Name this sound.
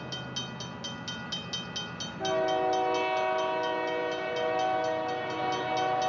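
train horn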